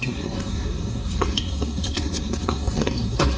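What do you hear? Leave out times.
Tennis rally on an outdoor hard court: sharp pops of the racket strings hitting the ball and the ball bouncing.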